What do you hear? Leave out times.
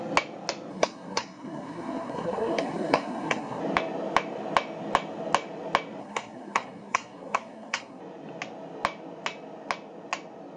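A blacksmith's hand hammer strikes a glowing hot steel axe head on the anvil: hot forging of the axe body.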